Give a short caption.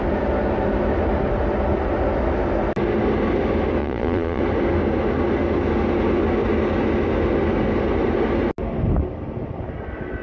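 Steady rumble of the ferry Salish Raven underway, heard from its open deck with wind on the microphone.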